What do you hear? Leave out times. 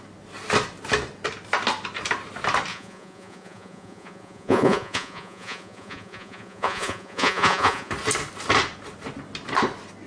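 Hard plastic clicking and knocking as the halves of a Bosch Vario Perfect Serie 8 washing-machine door frame, with its glass porthole, are handled and pressed together so the lugs snap into place. The clatter is irregular.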